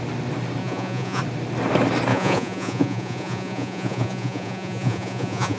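Bedding rustling and scuffing as blankets are pulled and shaken out over the bed, in a few brief scratchy bursts, over a steady low hum.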